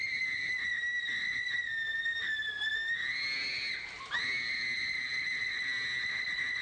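A woman screaming, long and high-pitched, as a creature puppet swallows her in a horror-film take: one held scream breaks off about three and a half seconds in and, after a quick breath, a second one starts.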